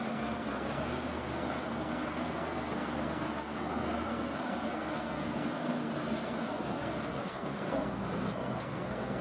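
Heavy diesel cargo trucks running steadily at low speed close by, a continuous low engine hum over general traffic noise, with a few short clicks near the end.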